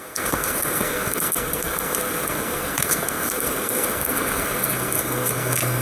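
Small products and their packaging being handled: light rustling with scattered clicks and taps, and one sharp click about two and a half seconds in. It starts and cuts off abruptly.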